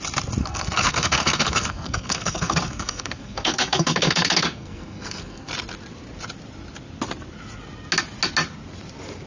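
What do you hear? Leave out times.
Plastic pesticide sachet crinkling and rustling in the hands as it is opened and handled, in irregular bursts with short clicks between.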